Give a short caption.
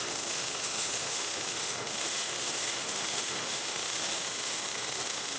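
MIG welding arc crackling and sizzling as a bead is run on a steel frame.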